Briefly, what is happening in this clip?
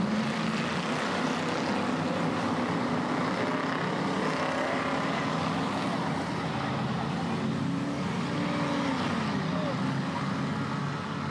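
A pack of race cars and a school bus racing around an oval track, many engines running together, loud and steady, with engine pitch rising and falling as vehicles pass.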